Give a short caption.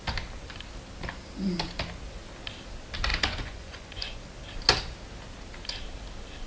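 Typing on a computer keyboard: a run of irregular key clicks, some keystrokes louder than others.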